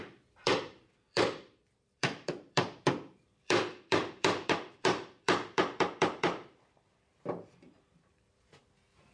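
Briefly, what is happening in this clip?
Hammer blows on a wooden panel, knocking it down onto the frame of a small wooden box. A few scattered wooden knocks come first.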